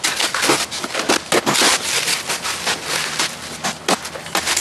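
Plastic stretch wrap being cut and pulled off a shipping pallet: irregular crinkling and tearing rustles with a few sharp snaps.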